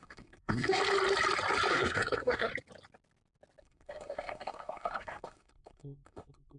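Liquid poured from a basin through a metal mesh strainer into a plastic jug. It splashes loudly for about two seconds, then after a short break runs as a quieter, thinner pour.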